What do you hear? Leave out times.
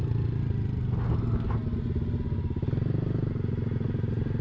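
Yamaha TT-R110 pit bike's small single-cylinder four-stroke engine being ridden, its note rising and falling with the throttle and gear changes, with some clatter from the bike.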